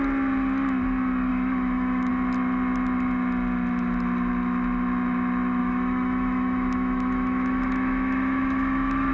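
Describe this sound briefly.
2008 Yamaha R6's inline-four engine running at high revs under racing load.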